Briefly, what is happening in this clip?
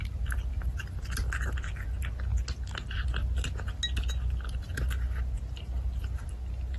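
A cat eating from a bowl: a steady run of small chewing clicks and crunches.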